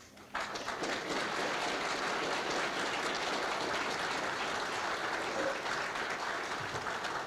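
Congregation applauding: a dense patter of many hands that starts suddenly about half a second in, holds steady, then cuts off abruptly.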